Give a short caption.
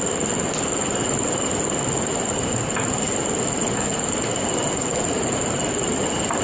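Crickets trilling steadily in the background, with a few light clicks as the parts of a manual hand-squeezed hair clipper are handled and fitted.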